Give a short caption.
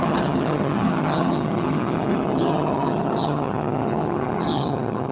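Small birds chirping in the background, many short high chirps coming irregularly throughout.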